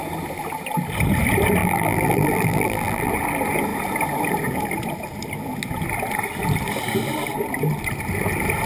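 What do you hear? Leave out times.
Scuba divers' exhaled air bubbling out of their regulators, heard underwater through the camera housing.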